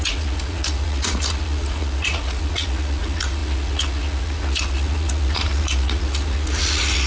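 Close-miked eating of fried chicken wings: irregular sharp, wet mouth clicks and smacks from chewing and licking the fingers, with a short breathy sound about six and a half seconds in, over a steady low electrical hum.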